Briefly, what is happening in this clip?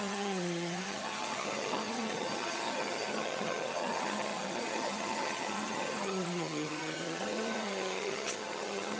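Vacuum cleaner running steadily, its motor pitch dipping now and then.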